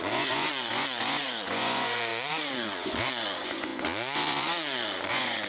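Chainsaw cutting limbs in a brush pile, its pitch rising and falling over and over as it speeds up and bogs in each cut.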